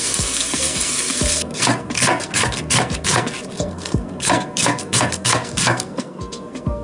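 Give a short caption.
Bacon and broccoli sizzling in a frying pan, stirred.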